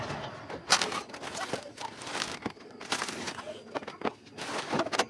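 Irregular scraping, knocking and rustling of a homemade room cooler, its fridge condenser coil attached, being handled and turned by hand.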